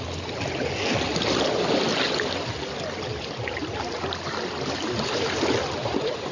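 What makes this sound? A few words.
sea waves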